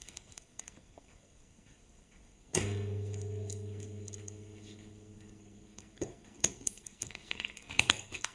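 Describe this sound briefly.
Small metallic clicks, clinks and scrapes as a Seiko 5 automatic watch's steel case and bracelet are handled and its caseback is worked open by hand.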